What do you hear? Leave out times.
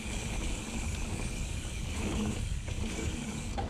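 Steel hardtail mountain bike ridden over dirt singletrack: a steady low rumble from the tyres and frame, with frequent short knocks and rattles over bumps.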